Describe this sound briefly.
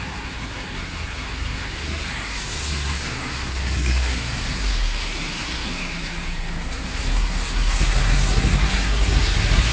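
A car driving along a wet street.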